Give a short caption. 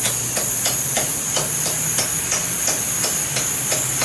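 Steady high-pitched chorus of night insects such as crickets.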